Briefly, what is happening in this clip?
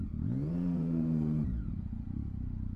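Triumph Street Triple 675's inline three-cylinder engine running under way.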